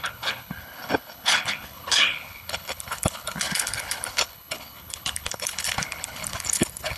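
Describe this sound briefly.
Light metallic clinks and scrapes in irregular bunches as the coil springs on a car's spring-loaded exhaust flange bolts are wiggled by hand against the rusty exhaust pipe. The owner takes this flange for the source of a metal rattling noise.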